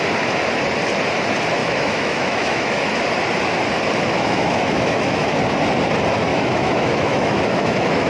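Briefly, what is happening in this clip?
Sea surf breaking along a flat sandy beach.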